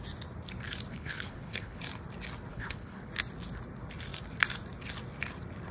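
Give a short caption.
Small dog biting and chewing a freeze-dried capelin treat, with irregular crisp crunches and crackles as the dried fish breaks apart.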